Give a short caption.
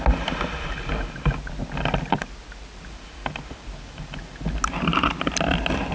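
Water sloshing and splashing around a GoPro in its waterproof housing on a landing net as the net is worked through the water at the surface, with many sharp knocks and clicks.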